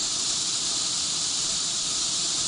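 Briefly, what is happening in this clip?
Waterfall cascading down rock slabs into a pool, a steady high hiss of falling and splashing water that does not change.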